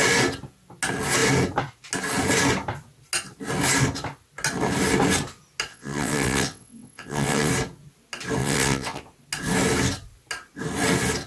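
A bastard-cut hand file being pushed across the tip of an old steel screwdriver clamped in a bench vise, sharpening it: about a dozen rasping strokes, roughly one a second, each filed in one direction only with a short gap between.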